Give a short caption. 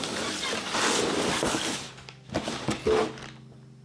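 A long cardboard tripod box sliding and being turned over on a table.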